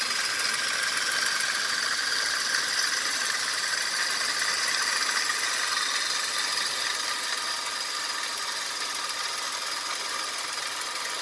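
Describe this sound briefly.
Car engine idling with its ribbed serpentine belt and pulleys turning: a steady mechanical running noise with a faint high-pitched whine.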